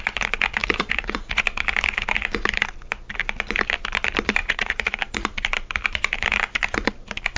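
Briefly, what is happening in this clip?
Fast, continuous typing on a Dark Project KD68A Limited mechanical keyboard with lubed Gateron Red linear switches and XDA PBT keycaps: a dense, even patter of key clacks with a few brief pauses.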